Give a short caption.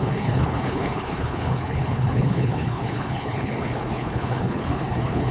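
Boeing 737-400's CFM56 jet engines running as the airliner rolls along the runway, heard as a steady low rumble, with faint high chirps above it.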